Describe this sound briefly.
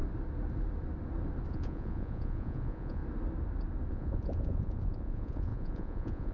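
Steady road noise heard inside a car cruising at freeway speed: a constant low rumble of tyres and engine, with a few faint ticks here and there.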